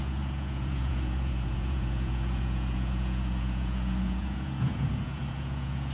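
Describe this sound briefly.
Skid steer loader's diesel engine running steadily at a constant speed, with a few short sharp knocks.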